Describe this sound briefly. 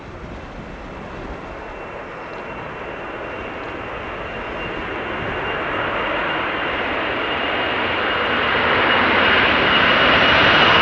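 Boeing 767-400ER's two General Electric CF6 turbofans at takeoff thrust, growing steadily louder as the jet rolls and lifts off past.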